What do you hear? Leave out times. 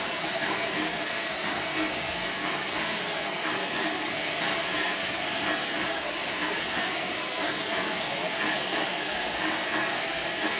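Steam locomotives standing at a halt, steam hissing steadily from them, mixed with the noise of heavy rain.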